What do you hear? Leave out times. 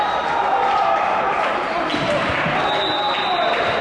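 Volleyball rally in a large, echoing gym: the ball being struck, with players' voices calling out and a few short, high-pitched tones.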